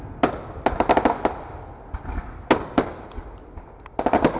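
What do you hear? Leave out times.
Aerial fireworks bursting in quick clusters of sharp bangs and crackles.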